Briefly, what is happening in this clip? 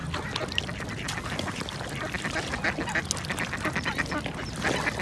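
Mallards and swan cygnets feeding together in shallow water: a busy, steady clatter of bills dabbling and splashing, with a quack now and then.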